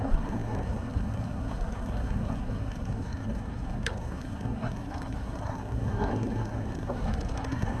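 Boat engine running steadily with a low hum. A single sharp click about four seconds in.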